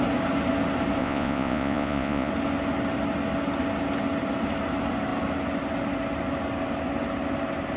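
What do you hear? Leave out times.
Case IH 2388 combine running while harvesting corn: a steady diesel engine and threshing-machine hum with a constant low drone and a higher whine, fading slightly as it pulls away.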